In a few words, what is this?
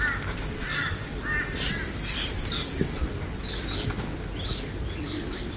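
dingo puppy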